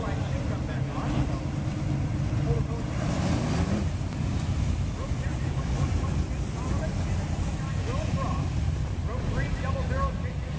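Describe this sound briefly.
Winged dirt-track sprint car engines running.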